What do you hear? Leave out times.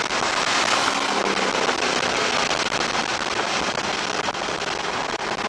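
A 2007 Porsche Cayman S lapping a race track, heard from inside the cabin: a steady, dense rush of engine, wind and tyre noise.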